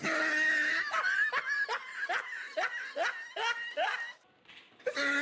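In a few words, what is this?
laughter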